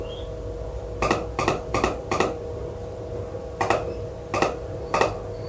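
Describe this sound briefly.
Clicks from a computer mouse and keyboard in use.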